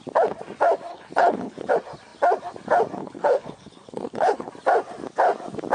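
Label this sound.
dog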